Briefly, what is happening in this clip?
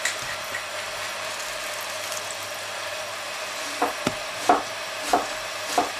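Butter sizzling steadily in a frying pan with slices of bread frying in it, with sharp clicks and taps of metal tongs.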